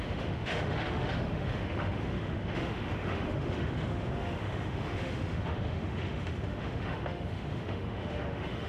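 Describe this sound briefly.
Freight train of covered hopper cars rolling past, steel wheels clacking over the rail joints in a steady run of clicks over a continuous rumble.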